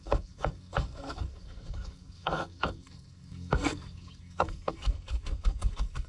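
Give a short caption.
Kitchen knife chopping capers and gherkins on a wooden chopping board.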